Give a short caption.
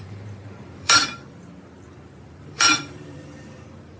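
Hammer blows on a steel part, each strike ringing with a clear metallic tone.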